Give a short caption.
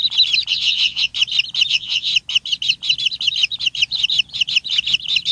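White-throated kingfisher nestlings begging.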